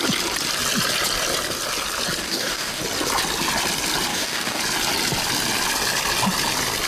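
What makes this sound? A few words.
running water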